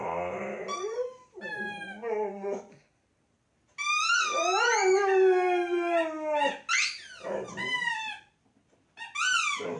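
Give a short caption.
Pit bull howling and whining in a string of drawn-out, wavering calls with short breaks between them.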